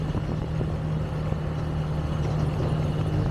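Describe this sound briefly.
Motorcycle engine running steadily at a cruising speed of about 30–40 km/h, heard from the rider's seat.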